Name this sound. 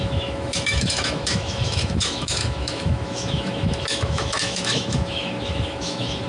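meat slicer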